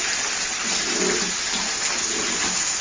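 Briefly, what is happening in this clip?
Sausages sizzling in hot ghee and garlic in a frying pan. A wooden spatula stirs them, scraping and knocking against the pan now and then.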